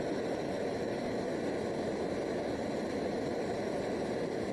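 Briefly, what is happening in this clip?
Handheld gas blowtorch burning with a steady hiss, its flame playing on a small crucible of silver powder and borax flux to melt it.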